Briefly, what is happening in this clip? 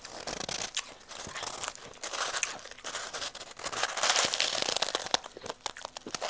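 Close-miked crunching and chewing of soft, powdery chunk ice in the mouth.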